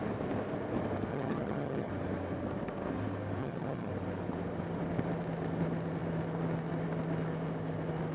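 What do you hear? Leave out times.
Motorcycle engine running at road speed, heard from low beside the front wheel, with steady wind and road noise.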